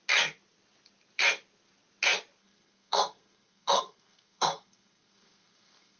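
Beatbox mouth percussion: six short, sharp hits about a second apart, coming slightly faster toward the end.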